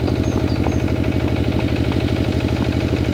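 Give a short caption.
Engine of a Zubr 12 hp walk-behind tractor running steadily at an even idle, with no change in speed or loudness.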